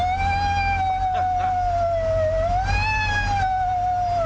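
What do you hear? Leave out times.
A man imitating a fire-truck siren with his voice in a high falsetto howl.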